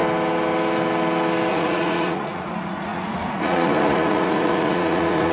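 Ballpark home-run horn sounding a chord of several steady tones, like a train horn, in two long blasts of about two and a half seconds each with a short gap between. It is sounded from a push button to celebrate a grand slam.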